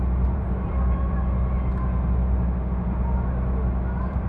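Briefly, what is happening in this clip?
Engine of a kempang passenger motorboat running steadily, a deep even drone, with a faint wavering higher tone drifting over it.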